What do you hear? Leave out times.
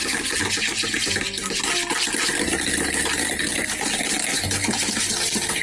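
Mixer beaters beating soft butter, sugar and mint liqueur in a stainless steel bowl.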